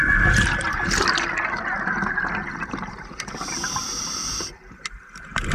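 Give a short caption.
Underwater scuba breathing on an open-circuit regulator: exhaled bubbles gurgling and rushing.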